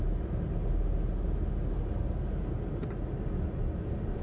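A 2016 Ford pickup's 2.7-litre EcoBoost V6 running at idle, a steady low rumble heard from inside the cab, with one faint click about three seconds in.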